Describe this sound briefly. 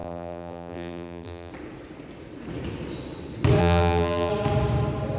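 A basketball is dribbled and bounces repeatedly on a gym floor during play, in a large echoing hall. Voices call out over it throughout.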